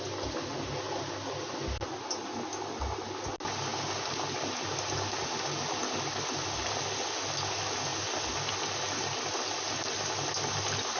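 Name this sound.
deep-frying oil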